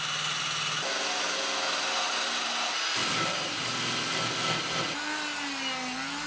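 Cordless drill spinning an abrasive stripping disc against a steel wiper arm clamped in a vice, grinding off rust and loose paint, heard in a few short cuts. About five seconds in, a corded rotary multi-tool takes over on the same job, with a motor whine that wavers up and down in pitch.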